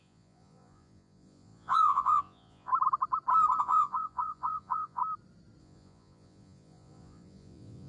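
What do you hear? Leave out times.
Zebra dove (perkutut) singing.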